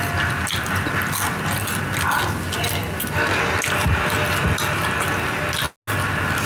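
Close-up mouth sounds of someone eating crispy fried chicken: irregular chewing with small crunches and wet clicks. The sound drops out for an instant about five and a half seconds in.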